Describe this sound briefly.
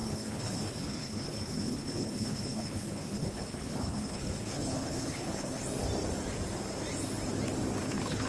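Outdoor ambience of distant people's voices murmuring.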